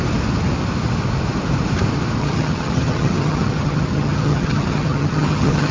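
Steady rush of wind and road noise from a moving vehicle, with wind buffeting the microphone.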